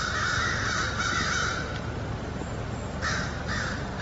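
A crow cawing: a quick run of harsh caws in the first two seconds, then three separate caws near the end.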